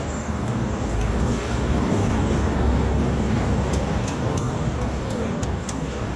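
Low, steady rumble of street noise that swells around the middle, with a few light clicks of metal takoyaki picks against the grill.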